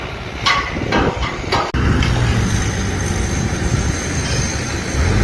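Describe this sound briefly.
Construction-site noise with a few sharp metal clanks.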